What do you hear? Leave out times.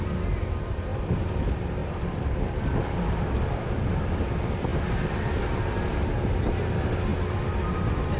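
Ship's engines running with a steady low rumble and a few faint steady tones over it.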